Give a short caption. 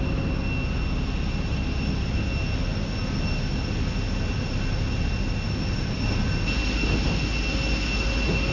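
Steady jet whine and low drone of aircraft on an airport apron.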